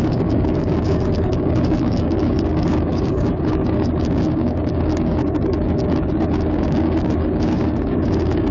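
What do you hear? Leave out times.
Steady airliner cabin noise inside a Boeing 737 climbing after takeoff: the low rumble of the jet engines and the rush of air past the fuselage.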